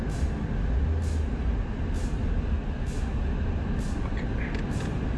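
Car cabin noise while driving: a steady low rumble of engine and tyres on the road, heard from inside the car. A short, soft hissy tick comes about once a second.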